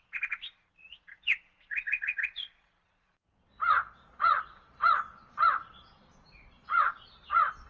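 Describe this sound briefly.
A crow cawing in runs of four evenly spaced caws.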